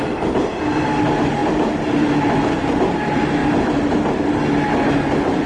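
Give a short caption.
A JR West 103-series electric train passes over the level crossing.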